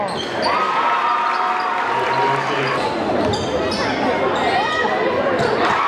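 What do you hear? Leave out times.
Basketball game sound in a gym: a ball bouncing on the hardwood, short squeaks from sneakers on the court, and a steady wash of crowd voices echoing in the hall.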